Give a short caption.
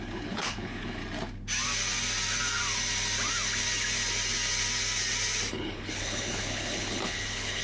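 Electric drive motors and gears of a Disney R2-D2 toy robot whirring as it moves across the carpet.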